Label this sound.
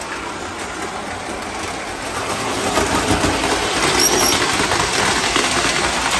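model train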